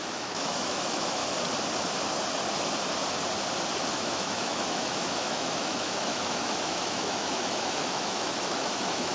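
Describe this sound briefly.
The Vydra river rushing over rocks: a loud, steady roar of fast mountain water.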